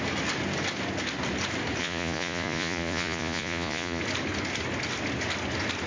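A room full of people clapping continuously: a dense, steady patter of many hands that does not let up.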